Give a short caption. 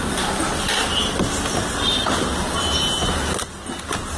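Steering-wheel airbag module being pressed by hand into a VW Polo's wheel hub, about five sharp plastic clicks and snaps as it is pushed home on its press-fit clips.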